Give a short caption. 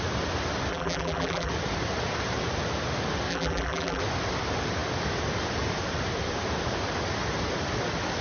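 Waterfall and whitewater rapids rushing with a loud, steady, even noise and no breaks.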